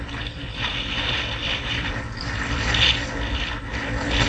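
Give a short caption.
Outdoor noise on open water around kayaks: a steady low rumble of wind on the microphone, with water sounds and scattered small knocks and scrapes of fishing gear being handled.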